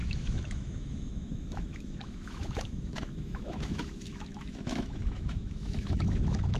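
Water splashing and sloshing as people wade through shallow sea water, with scattered irregular splashes over a steady low rumble.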